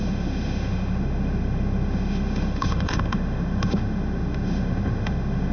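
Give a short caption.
A steady low hum of urban background noise, such as traffic or machinery.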